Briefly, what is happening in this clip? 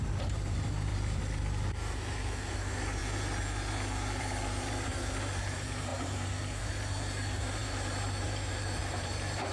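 Hitachi EX15-2 mini excavator's small diesel engine running steadily under load as the machine works its arm and travels on its rubber tracks, with a few short knocks.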